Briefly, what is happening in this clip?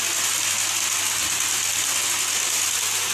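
Model electric trains running on the track.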